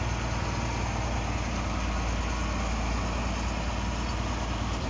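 Shantui crawler bulldozer's diesel engine running steadily, heard from inside the operator's cab.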